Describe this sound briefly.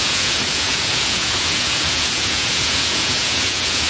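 Hard rain falling in a steady, even hiss with no breaks or thunder.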